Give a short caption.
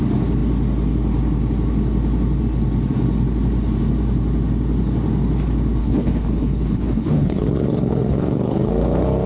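Sport motorcycle engines running with a steady low rumble in traffic.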